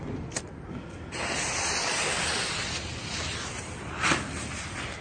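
A firework fuse, lit with a lighter, catches about a second in and hisses loudly as it sprays sparks, the hiss easing after a couple of seconds but going on; a sharp pop near the end.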